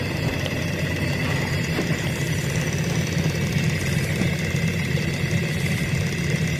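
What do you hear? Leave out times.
Mini stainless-steel Stirling hot-air engine running steadily on an alcohol burner flame. Its flywheel, pistons and the small belt-driven LED generator make a faint, even mechanical whir.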